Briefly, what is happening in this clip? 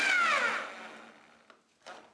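Cordless drill-driver driving a large wood screw into a wooden board. Its motor whine falls slowly in pitch.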